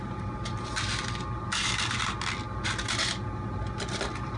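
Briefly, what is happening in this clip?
Steady workshop hum.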